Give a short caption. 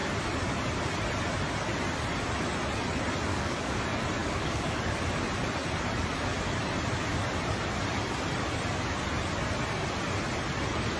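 A large waterfall and its white-water river below: a steady, even rush of falling and churning water.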